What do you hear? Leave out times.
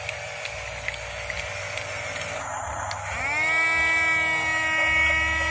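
Electric motors of a toy RC bulldozer whining as it drives, with faint regular ticking.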